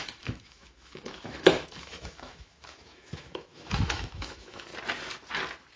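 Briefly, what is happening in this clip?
Utility knife cutting through packing tape and cardboard along the seam of a taped-up box, in short bursts of slicing and tape crinkling separated by pauses.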